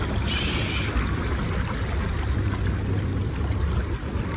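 Steady shoreline ambience: water lapping among the rocks at the water's edge, with wind rumbling on the phone's microphone. A brief hiss comes about half a second in.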